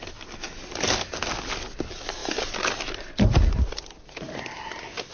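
Cardboard box and brown paper wrapping being handled, rustling, crinkling and scraping, with a heavy thump near three and a half seconds in as the package knocks down onto the tailgate.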